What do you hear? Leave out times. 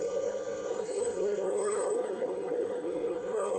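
Kabolite K336 hydraulic RC excavator working its boom and bucket: its sound unit plays a simulated diesel engine through a small speaker, together with the hum of its hydraulic pump.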